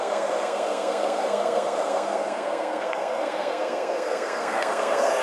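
Hair dryer running steadily, blowing air onto wet alcohol ink to push and dry it.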